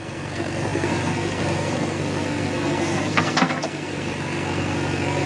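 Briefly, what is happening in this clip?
Diesel engine of a JCB 3DX backhoe loader running steadily under working load.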